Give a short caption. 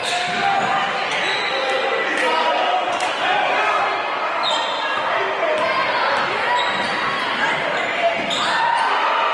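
Basketball dribbled on a hardwood gym floor during a game.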